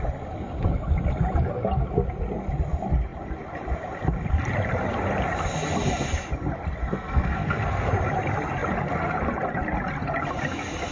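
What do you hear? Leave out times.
A scuba diver breathing through a regulator underwater.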